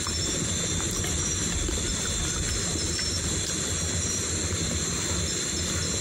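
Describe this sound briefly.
Steady chorus of forest insects, a faint, even high-pitched drone, with a few faint ticks scattered through it.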